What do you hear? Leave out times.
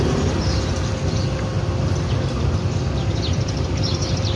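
Road traffic passing on the highway.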